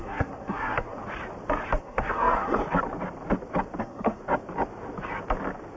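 Knives chopping vegetables on a wooden plank: irregular sharp knocks of the blades hitting the wood, a few a second, with some rustling in between.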